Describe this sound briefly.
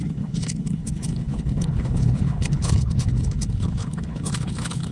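Newborn kittens suckling at their mother cat: many soft, wet clicks and smacks over a low, steady rumble.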